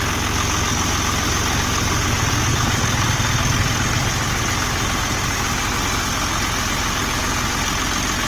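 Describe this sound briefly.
Fiat 480 tractor's three-cylinder diesel engine running steadily, loud and close.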